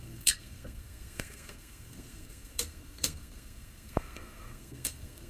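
Close-miked wet mouth clicks and lip smacks while eating a glazed donut: about seven sharp clicks at uneven gaps of roughly a second.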